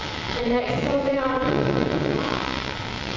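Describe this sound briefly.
Steady whir of a roomful of stationary spin bikes being pedalled.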